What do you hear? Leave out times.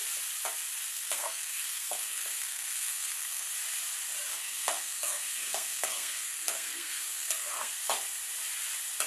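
Chopped onions and green chillies frying in hot oil in a metal kadai.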